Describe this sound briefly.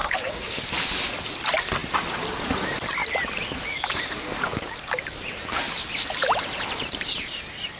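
Double-bladed kayak paddle dipping into the river with each stroke, giving repeated irregular splashes and drips of water as an inflatable packraft is paddled along.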